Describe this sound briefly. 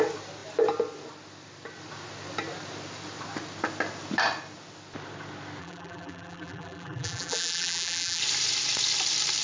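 Onions frying in oil in a steel pot, with a spatula clicking against the pot a few times.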